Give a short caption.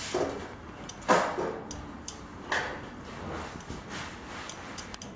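Feet and hands on the steel frame and rungs of a mobile scaffold tower during a climb: irregular knocks and clanks.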